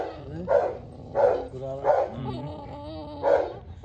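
A dog barking repeatedly, six sharp barks about two-thirds of a second apart, with a short break near the middle.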